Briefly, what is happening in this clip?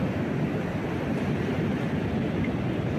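Steady rush of ocean surf breaking on a beach, with wind on the microphone.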